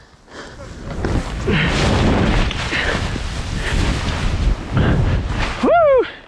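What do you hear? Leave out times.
Skis carving through deep powder snow.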